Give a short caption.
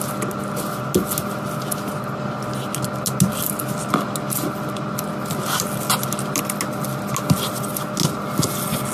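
Irregular sharp clicks and taps of metal tweezers working on an opened Huawei Mate 30 Pro's chassis and internal parts, over a steady hum.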